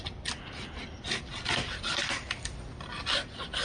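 Irregular sharp scrapes and cracks of wood as a climber works a limb high in a conifer with a hand pruning saw, the loudest two cracks about half a second apart near the middle.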